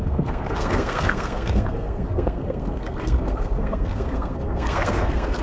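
Underwater water ambience: a steady rushing wash of moving water with a low rumble and faint crackle, swelling slightly about four and a half seconds in.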